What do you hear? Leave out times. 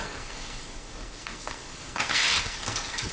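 A few light clicks and brief rustles of handling noise over a quiet room.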